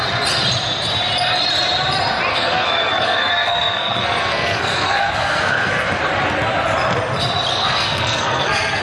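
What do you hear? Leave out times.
A basketball dribbling and bouncing on a hardwood gym floor, with the chatter of players and spectators in a large gym throughout.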